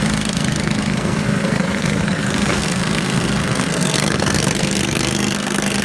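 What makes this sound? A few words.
lawn mower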